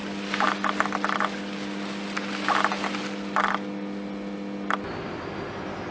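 Handling noise: several short bursts of rustling clicks as gloved hands work over a person's hand, over a steady electrical hum that cuts off abruptly about five seconds in.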